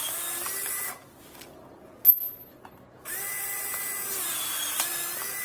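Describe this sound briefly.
Cordless 14.4 V power tool clamped on a plastic pipe.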